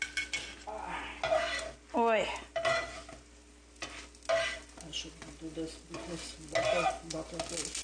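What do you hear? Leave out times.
Slotted metal spatula scraping and clinking against a frying pan as egg-dipped bread slices are moved and turned in sizzling butter and coconut oil.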